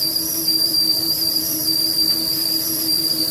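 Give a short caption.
Vertical turning lathe taking a finishing cut on a large forged steel ring.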